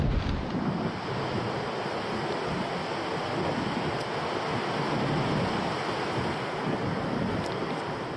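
Steady rushing of wind over the microphone of a camera riding on a moving e-bike. A heavier low buffeting in the first moment cuts off, leaving an even hiss.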